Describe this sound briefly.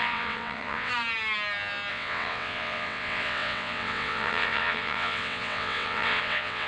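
Handheld corded electric power tool running against timber, its motor whine dipping in pitch and recovering over and over as it bites into the wood and eases off.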